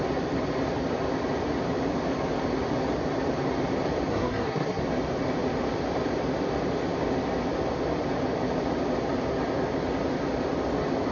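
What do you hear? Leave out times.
Rocket engine firing on a static test stand: a loud, steady roar of exhaust noise that holds at the same level without a break.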